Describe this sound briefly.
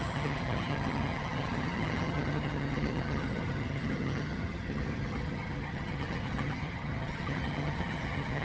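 Freight train passing, its wagons rolling by with a steady clatter of wheels on the rails.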